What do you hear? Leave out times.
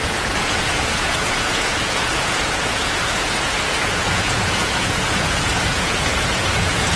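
Heavy rain falling steadily as an even hiss. Low rumbles of thunder come and go beneath it.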